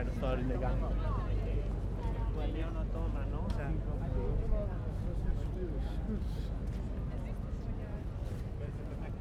Soundscapes > Indoors
People chatting. You can hear voices of them like in a crowd Sound recorded while visiting Biennale Exhibition in Venice in 2025 Audio Recorder: Zoom H1essential